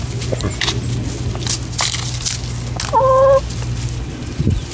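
Rhode Island Red and Barred Rock hens pecking at a hanging cabbage: many sharp taps of beaks on the leaves, with one drawn-out hen call about three seconds in. A low steady hum lies underneath and fades out near the end.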